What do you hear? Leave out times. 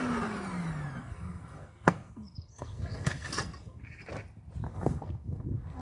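Garden shredder running steadily while branches are fed in, with occasional crackles and clicks as they are chewed.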